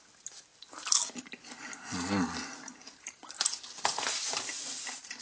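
A person chewing a mouthful of soft, non-crunchy fries with garlic sauce: small wet clicks of the mouth. There is a short hum of the voice about two seconds in.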